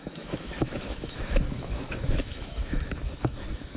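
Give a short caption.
A spinning reel clicking as a hooked salmon is played.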